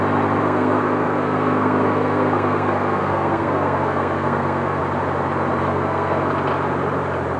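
Cessna 152's four-cylinder Lycoming O-235 engine idling, heard from inside the cockpit as a steady low hum. Near the end the hum dies away and the sound grows quieter.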